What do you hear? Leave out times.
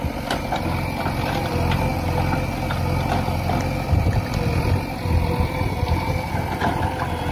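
JCB backhoe loader's diesel engine running steadily while the backhoe arm digs.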